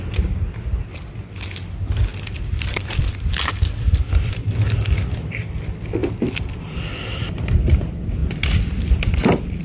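Rubber-coated work gloves handling chunks of copper-sulphide rock, with rustling and a few sharp clicks as the pieces knock together, the loudest near the end, over a low rumble.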